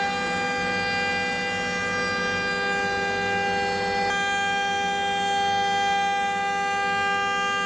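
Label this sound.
CNC router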